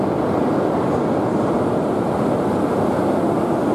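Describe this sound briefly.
Loud steady rushing noise of a Shinkansen train at a station.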